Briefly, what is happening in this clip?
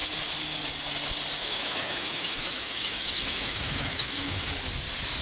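Roller slide's rollers spinning and rattling under a rider going down it: a continuous whirring clatter, with a hum that rises and falls in pitch as the speed changes.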